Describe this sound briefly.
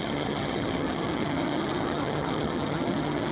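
Peppercorn A1 Pacific steam locomotive 60163 Tornado standing with steam hissing steadily.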